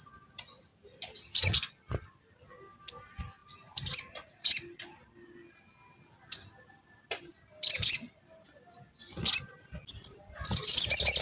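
Male olive-backed sunbird giving scattered single sharp, high chirps. About ten and a half seconds in it breaks into a loud, fast trill of rapidly repeated high notes.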